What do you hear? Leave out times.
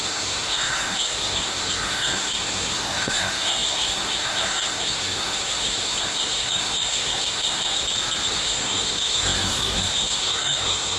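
Dusk chorus of crickets and other insects.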